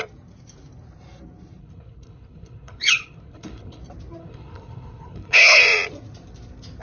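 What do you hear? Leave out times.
Alexandrine parakeets squawking in a nest box.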